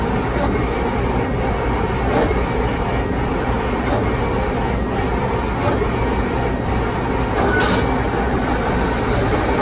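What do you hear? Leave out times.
Océ/Canon Colorado 1640 wide-format LED printer running in high-quality print mode, its printhead carriage shuttling back and forth over the media with a steady mechanical whir and faint recurring high tones.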